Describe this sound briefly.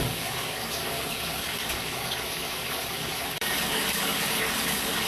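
Tap water gushing steadily into a bathtub as it fills.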